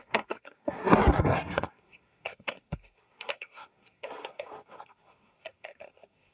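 Rustling and clicking of handling close to a phone's microphone: paper cut-outs and bedding being moved, with one louder scraping rub about half a second in that lasts about a second.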